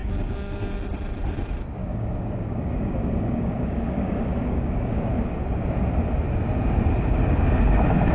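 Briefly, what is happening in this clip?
JR Freight container train on Koki flat wagons.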